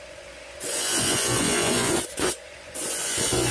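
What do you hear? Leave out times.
Motor-driven grinding wheel running steadily.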